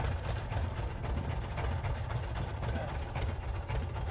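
Boat engine running, a steady low rumble.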